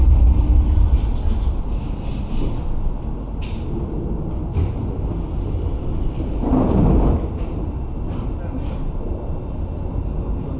The Tram Station at Prestwich, Manchester.
Manchester UK, 29 October 2008